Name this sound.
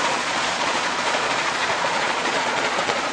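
steam train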